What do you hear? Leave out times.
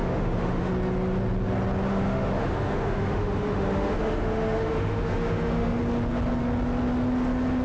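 1980 Porsche 911 SC's air-cooled flat-six, heard loud from inside the cabin, pulling at full throttle along a straight. Its revs climb steadily.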